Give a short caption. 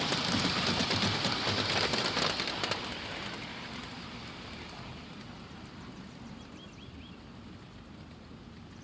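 1/8-scale live steam model of a Pennsylvania Railroad K4sa locomotive and its passenger cars passing on the track, a dense rattle and clatter of wheels and running gear that swells as the train draws near.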